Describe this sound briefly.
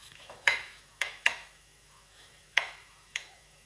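Metal spoon clinking and scraping against a small ceramic bowl in irregular sharp taps while stirring crushed roasted peanuts into sweetened condensed milk.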